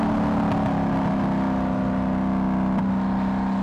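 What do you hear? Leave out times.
Car engine heard from inside the cabin on a track lap. It holds a steady note at speed.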